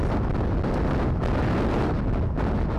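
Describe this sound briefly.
Loud, continuous wind buffeting on the microphone: an unbroken rumbling rush with most of its weight in the low end.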